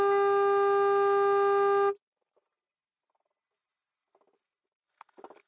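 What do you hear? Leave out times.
Function-generator test tones played through the Lepy LP-2024A+ mini amplifier.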